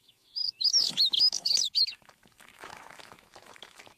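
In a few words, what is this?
bird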